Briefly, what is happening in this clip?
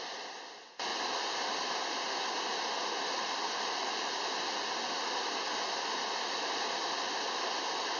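Waterfall's steady, even rush of falling water.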